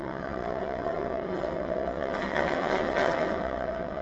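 Megasaurus, a car-crushing robot dinosaur on tracks, running with a steady mechanical drone as its hydraulic jaws chew on a car, with the grinding and crunching of the car's metal.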